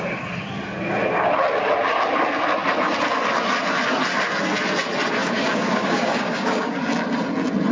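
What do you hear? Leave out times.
Eurofighter Typhoon's twin EJ200 turbofan engines in flight.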